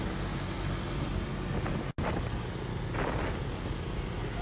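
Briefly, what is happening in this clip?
Quad bike (ATV) engine running steadily as the quads ride along the sand.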